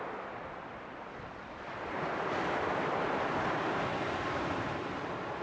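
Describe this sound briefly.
Small waves breaking and washing up a sandy beach.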